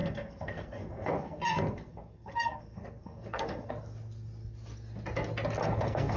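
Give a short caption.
Grain binder's knotter mechanism being tripped and worked by hand.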